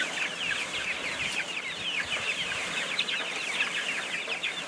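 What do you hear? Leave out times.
A flock of about sixty young chickens peeping constantly, many short falling chirps overlapping, with a few low bumps underneath.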